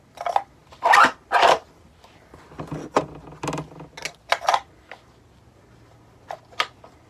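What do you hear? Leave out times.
3D-printed 37mm pump-action rotary launcher being loaded, with its plastic pump worked back and forth and shells pushed into the loading port.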